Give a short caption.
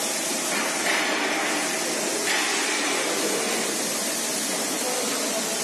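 Steady loud rushing workshop background noise with a faint steady hum under it.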